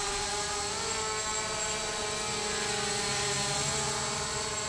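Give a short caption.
Small quadcopter drone's motors and propellers spinning up and running while it sits on the ground: a buzzing whine made of several pitches that waver up and down as the throttle changes.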